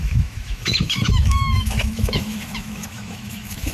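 Pit bull puppies about 14 weeks old giving a quick cluster of short, high-pitched squeaky yelps and whines at play, about a second in.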